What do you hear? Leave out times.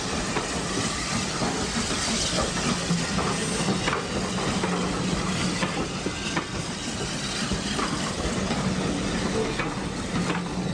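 Steam locomotive 'Sir Robert Peel' pulling away with its train.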